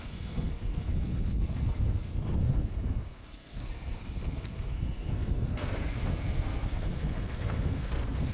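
Wind buffeting a helmet-mounted action camera's microphone on a fast mountain-bike descent, over the noise of tyres rolling on dry dirt. The noise is steady and strongest in the bass, with a brighter hiss joining in about five and a half seconds in.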